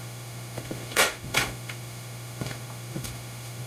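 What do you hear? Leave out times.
A small Phillips screwdriver driving screws back into a laptop's base panel: scattered light clicks and taps of the bit and the screws.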